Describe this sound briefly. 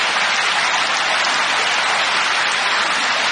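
Steady rain falling: an even hiss with a few distinct drops ticking now and then.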